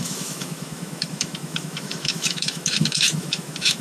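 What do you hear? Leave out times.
Quick irregular metallic clicks and light scraping of a steel flat-blade screwdriver worked inside an AR-15 lower receiver against the safety selector and trigger parts.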